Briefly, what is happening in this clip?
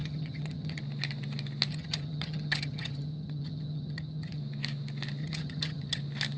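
Small clicks and scratchy scraping of a screwdriver working on a butane torch lighter's plastic housing as it is pried apart, coming in several short spells, over a steady low hum.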